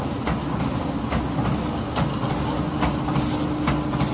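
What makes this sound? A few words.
welding machine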